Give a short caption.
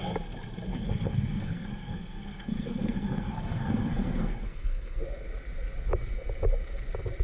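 Muffled underwater noise heard through a GoPro housing on a scuba dive.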